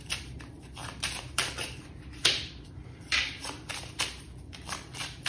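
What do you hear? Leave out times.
A deck of cards being shuffled by hand: a quick, uneven run of soft card clicks and flicks.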